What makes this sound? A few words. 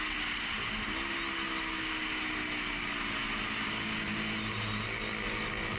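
motorcycle engine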